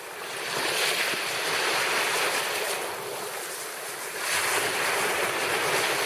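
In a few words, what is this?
sea waves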